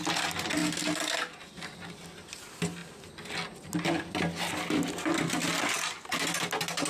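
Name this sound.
watering can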